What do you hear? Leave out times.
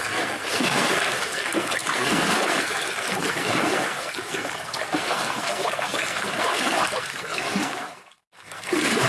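Sea surf breaking and washing up a sandy beach, a rushing noise that swells and ebbs with each wave.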